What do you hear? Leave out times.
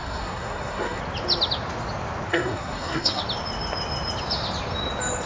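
Several small birds chirping and singing in short phrases over a steady background hiss.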